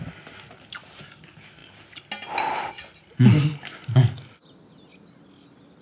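Light clinks of cutlery and dishes at a table, then a person's low wordless vocal sounds, two loud ones close together near the middle, followed by faint quiet background.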